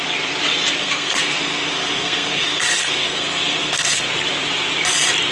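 Stick (arc) welding, tacking a steel spout extension onto a coffee huller: short bursts of crackling arc about two and a half, three and a half and four and a half seconds in, over a steady hiss.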